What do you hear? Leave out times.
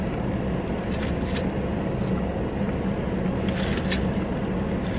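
Steady hum of a parked car's running engine and ventilation heard inside the cabin, with scattered soft clicks of chewing and paper handling.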